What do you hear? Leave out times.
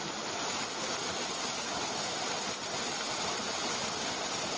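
Stream water cascading and splashing over rocks: a steady rushing sound with no break.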